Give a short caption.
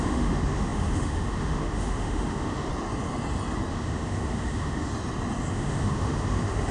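Circus train's cars rolling past.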